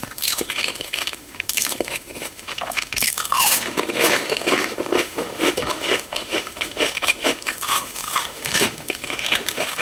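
Crunchy biting and chewing of a fried onion ring dipped in ketchup, close to the microphone: a quick, irregular run of crisp crunches, the loudest about three seconds in.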